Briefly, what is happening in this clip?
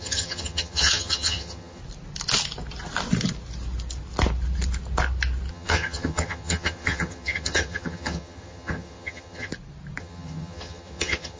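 Blade cutting and scraping across a bar of soap scored into a grid, shaving it off in small cubes with a crisp crackling.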